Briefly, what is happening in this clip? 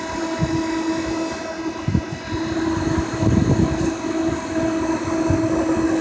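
Snack vending machine's refrigeration unit running, its compressor and condenser fan giving a steady pitched hum that swells and fades. Low knocks and rumbles come and go over it.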